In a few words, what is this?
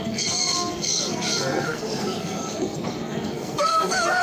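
rooster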